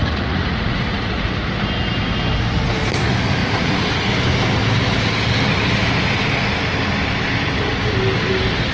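Steady road and engine noise of a car moving on a wet road in the rain, with a low hum underneath. A single sharp click about three seconds in.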